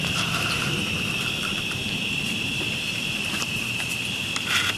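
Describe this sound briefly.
Steady, continuous chorus of crickets, a high shrill band, over a low rumbling background.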